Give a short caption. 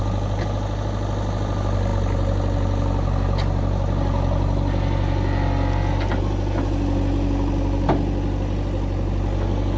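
Diesel engine of a JCB 3DX Eco backhoe loader running steadily as its hydraulic backhoe digs and loads soil, its note shifting slightly under the hydraulic load, with a tractor engine running alongside. One sharp knock late on.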